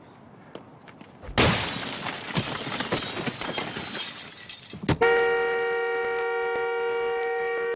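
A baseball bat smashing a car's windows: glass shattering under a quick run of heavy blows starting about a second in. Then the car's horn is held down in one long steady blast that cuts off abruptly near the end.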